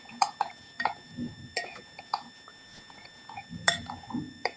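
A fork stirring a wet panko and mayonnaise mixture in a glass bowl, with soft mixing sounds and several light, irregular clinks of the fork against the glass.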